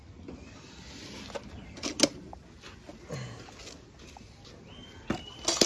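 Steel milk pail being handled: sharp metallic clinks and knocks from its wire handle and rim, ending in a loud clatter as the full pail is set down on the brick floor.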